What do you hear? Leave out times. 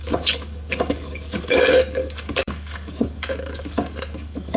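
Hands tearing open a paper cream carton, with scattered taps and knocks of containers on a kitchen counter.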